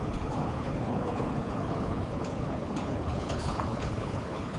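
A descending metro-station escalator running with a steady low mechanical rumble, and a few light clicks as it reaches the bottom landing.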